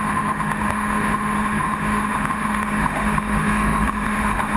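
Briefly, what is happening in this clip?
V8 jet boat engine running hard at a steady high speed.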